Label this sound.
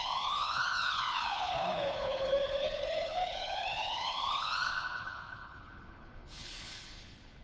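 fire alarm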